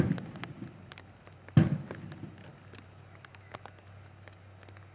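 Rifle drill by a banner escort party: two sharp strikes with an echo, about a second and a half apart, as the arms movement is carried out, followed by a few faint clicks.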